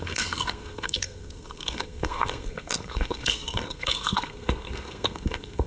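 A person chewing dried seasoned squid close to the microphone: irregular short clicks and smacks of the mouth, about two a second.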